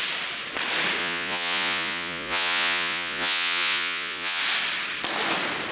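A bullwhip being cracked in a freestyle routine: about nine sharp cracks, roughly one a second, with a quick double crack near the end. Each crack is followed by a long echo that fades before the next, as in a large hard-walled hall.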